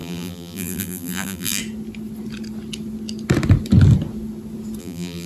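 Small clicks and taps of a screwdriver working a screw out of a chainsaw's side plate, with a couple of louder knocks of handling about three and a half seconds in. A faint steady hum runs underneath.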